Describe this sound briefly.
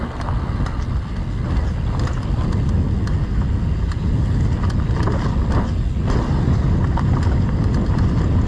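Fezzari Cascade Peak mountain bike ridden fast down a dirt trail: a steady rumble of tyres on the ground and wind against the microphone, with the bike's chatter and rattles over bumps.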